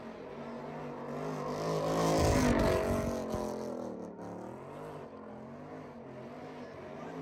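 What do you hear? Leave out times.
A Ford Mustang doing donuts, its engine held at high revs with the rear tires spinning and squealing.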